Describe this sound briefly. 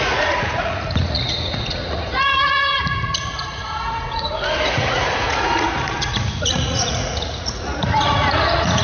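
Live sound of a basketball game in a gym: the ball bouncing, and players and spectators calling out and shouting.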